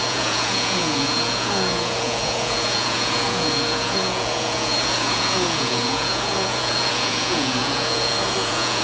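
Bagless upright vacuum cleaner running on carpet: a loud, steady rushing of air under a constant motor whine made of several high steady tones.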